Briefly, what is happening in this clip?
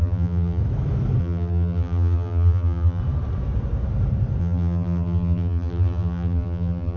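Kenworth T680 semi truck's diesel engine running under way, a steady low drone heard inside the cab along with road noise.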